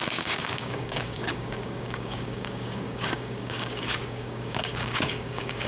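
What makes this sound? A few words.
card pack wrapper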